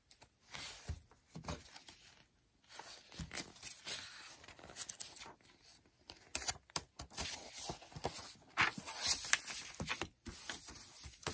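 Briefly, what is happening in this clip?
Paper pages of a coloring and activity book being turned and handled, rustling and crinkling in irregular bursts with short taps and clicks.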